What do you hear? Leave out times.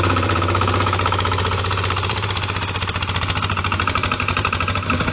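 Two-wheel walking tractor's single-cylinder diesel engine running steadily with a low, rapid chug while under load, pulling a trailer loaded with cassava over rough field soil.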